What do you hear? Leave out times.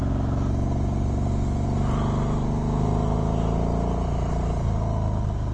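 Harley-Davidson Dyna V-twin engine under way.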